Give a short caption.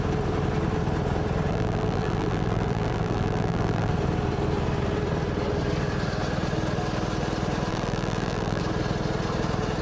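Engine of a moving vehicle running at a steady speed, a constant drone with even engine notes.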